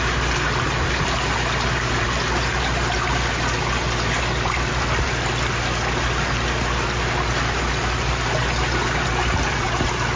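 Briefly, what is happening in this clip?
Steady trickle of running water in a pond.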